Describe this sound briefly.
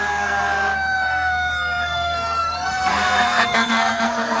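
Several fire engine sirens sounding at once and out of step with each other. Some wail quickly up and down.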